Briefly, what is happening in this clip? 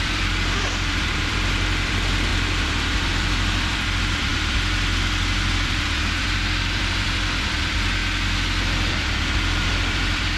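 Robin DR400 light aircraft's piston engine and propeller droning steadily in flight, heard from inside the cockpit, with a constant low rumble and a rushing hiss of airflow.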